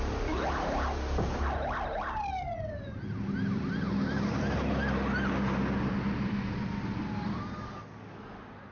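Police siren sounds: a falling wail about two and a half seconds in, then a quick, repeated warble, over a steady low hum. Fades out near the end.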